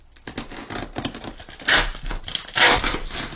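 Packing tape and cardboard flaps of a parcel being torn open: two loud rips, about one and a half and two and a half seconds in, the second longer, amid lighter crinkling.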